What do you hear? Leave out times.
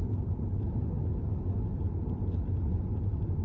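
Steady drone of a moving car heard from inside the cabin: engine and road noise.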